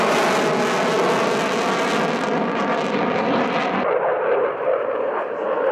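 Dassault Rafale's twin M88 turbofans in afterburner, a loud steady jet roar during a display manoeuvre. About three and a half seconds in, the sound abruptly loses its highest and lowest parts and turns duller.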